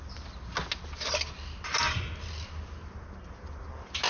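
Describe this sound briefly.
Metal clanks and scrapes from the steel drum of a homemade waste gasifier as its lid and lever are worked: a string of separate knocks and short scraping noises over a steady low rumble.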